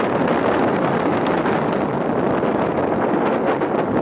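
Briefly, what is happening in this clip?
Steady rushing noise of wind blowing over the microphone and the sea churning below, with a passenger train rolling across a railway bridge.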